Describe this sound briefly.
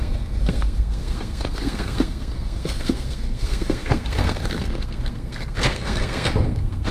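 A trash bag being handled and rummaged through, with irregular crinkling and crackling over a steady low rumble.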